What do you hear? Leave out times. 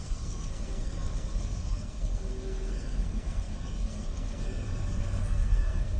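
Double-stack intermodal freight train rolling past: a steady rumble of wheels on rail with some clickety-clack.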